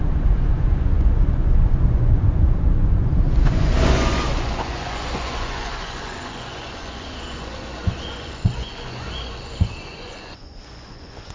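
Steady engine and road rumble inside a moving car's cabin, which gives way about three and a half seconds in to quieter outdoor ambience with insects chirping in short repeated pulses. A few dull thumps come near the end, as the parked car's doors are opened.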